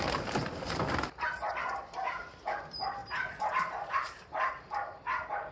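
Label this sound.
dog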